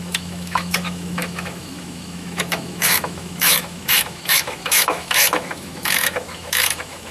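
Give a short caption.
Ratchet wrench tightening an engine mounting bolt: a few single clicks.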